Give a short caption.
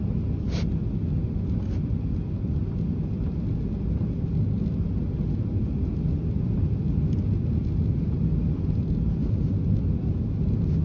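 Steady low rumble of a jet airliner's engines and rushing air heard inside the cabin, on descent for landing with the flaps extended. A few faint clicks sound over it.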